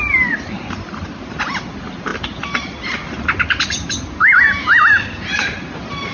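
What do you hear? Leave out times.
Superb lyrebird calling in mimicry: a rising whistle.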